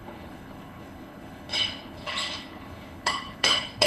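Metal spoon clinking against a glass mixing bowl while a ground-turkey mixture is tossed. The first couple of seconds are quiet, then come about four short ringing clinks.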